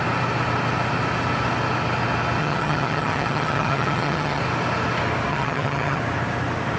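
Enco DSR-750S radial arm drill press running with its spindle turned in reverse: a steady motor and gearbox hum with a higher whine over it. The whine drops away about four and a half seconds in while the low hum carries on.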